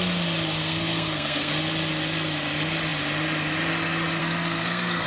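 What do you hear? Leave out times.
Turbocharged diesel engine of an Allis-Chalmers Pro Farm pulling tractor running flat out under the sled's load, its pitch sagging and wavering as it digs down the track.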